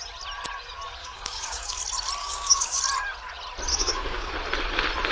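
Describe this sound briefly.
Wild birds calling: bursts of rapid, high trilling with short lower calls between them.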